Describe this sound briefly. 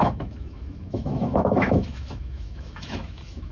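Stones knocking and clacking against one another as loose rocks are shifted by hand.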